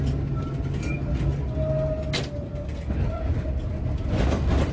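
London Transport tram 1858, a 1930 EMB/English Electric double-decker, running on the line, heard from inside the car: a steady low rumble with a thin whine, a sharp click about two and a half seconds in, and a rush of noise near the end.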